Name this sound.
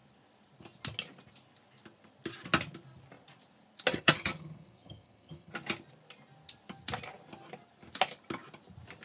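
flower wrapping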